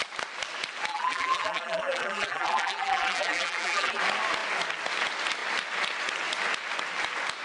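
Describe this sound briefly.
The orchestra's last chord dies away.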